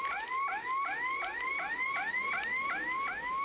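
Car alarm siren sounding a fast run of rising whoops, about three a second. It starts and stops abruptly.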